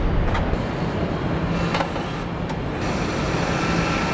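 Car assembly-line machinery running steadily, with a few sharp metallic clicks. About three seconds in, it changes to a steadier hiss with a high, even whine.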